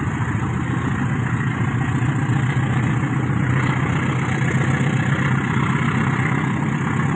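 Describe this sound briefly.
Diesel-hauled passenger train rolling past at close range as it pulls away after being held at a signal.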